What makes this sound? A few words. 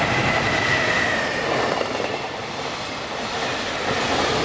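freight train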